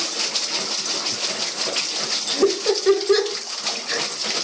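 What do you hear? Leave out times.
Tap water running steadily into a bathtub, with irregular splashing and scrabbling as a young dog paws at the water and the tub floor.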